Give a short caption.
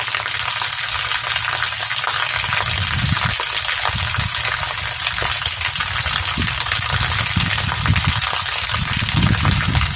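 Water spraying steadily from a hose pipe in a hissing stream that splashes down.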